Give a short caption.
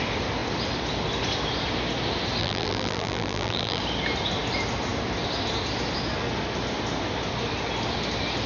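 Woodland ambience: small songbirds chirping and singing on and off over a steady background hiss.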